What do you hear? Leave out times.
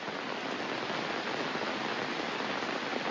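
Heavy rain falling steadily.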